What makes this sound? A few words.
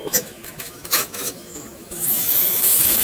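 water spray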